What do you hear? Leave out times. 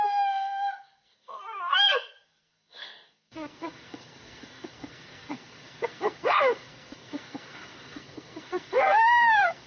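A puppy howling: about eight drawn-out howls, each sliding down in pitch, with short gaps between them.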